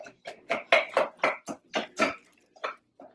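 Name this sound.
dog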